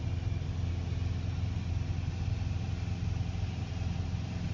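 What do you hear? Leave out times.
Cabin drone of a 1978 Piper Archer's four-cylinder Lycoming engine and propeller in flight, heard inside the cockpit: a steady, unbroken hum with a constant pitch.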